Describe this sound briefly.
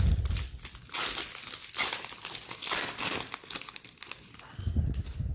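Foil wrapper of a Panini Prizm basketball card pack being torn open and crinkled by hand: irregular crackling with a few sharper tearing snaps.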